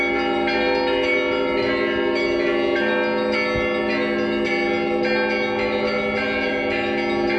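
Church bells pealing continuously, many bells struck in quick overlapping succession so their tones ring on together.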